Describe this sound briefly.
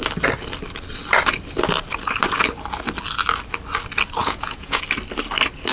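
Close-miked biting and chewing of grilled meat skewers: many small, irregular wet clicks of mouth and food.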